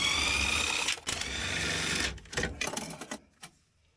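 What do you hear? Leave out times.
DeWalt 20V cordless impact wrench hammering at a bolt through a long extension, which softens its hits.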